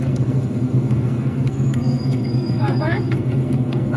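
Steady low hum of convenience-store counter machines, with scattered light clicks and a brief distant voice about three seconds in.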